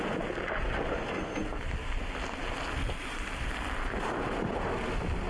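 Wind buffeting the microphone: a loud, steady low rumble and hiss.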